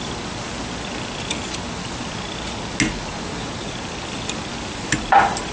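A few faint, scattered clicks and light handling sounds of a wire whip-finish tool working tying thread at a fly-tying vise, with one sharper click about three seconds in and a small cluster of ticks near the end.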